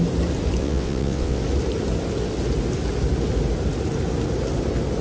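Steady rain ambience: an even hiss of falling rain with faint scattered drop ticks. A held note of Quran recitation dies away right at the start.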